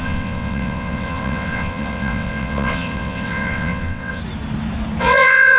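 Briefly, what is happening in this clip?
A steady low outdoor rumble.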